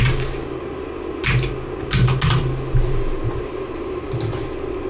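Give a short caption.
A handful of separate keystrokes on a computer keyboard, with a pause between each, as commands are entered in a terminal, over a steady low hum.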